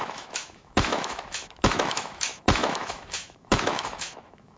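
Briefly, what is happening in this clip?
A long gun firing about eight shots in irregular succession, each a sharp crack with a short echoing tail.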